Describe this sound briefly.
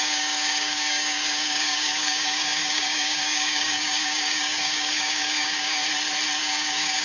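Flexible-shaft rotary tool running steadily.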